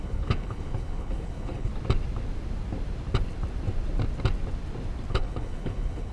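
BIX punch-down tool, set to its non-cutting mode, snapping as it seats wires into a BIX connector block: about six sharp clicks at irregular intervals, one per punch.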